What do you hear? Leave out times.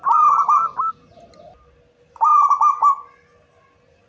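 Zebra dove (perkutut) cooing.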